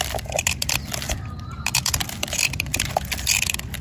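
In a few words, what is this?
knife scraping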